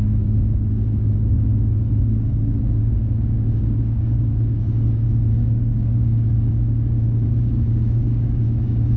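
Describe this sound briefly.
Car cruising steadily on a sealed highway, heard from inside the cabin: a steady low engine drone over an even rush of tyre and road noise.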